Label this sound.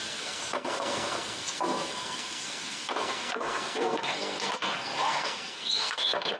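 roofing work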